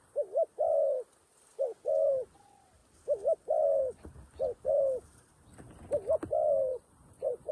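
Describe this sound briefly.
Spotted dove cooing over and over.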